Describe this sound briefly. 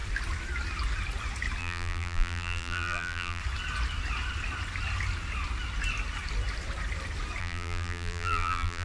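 A small woodland brook babbling softly and steadily.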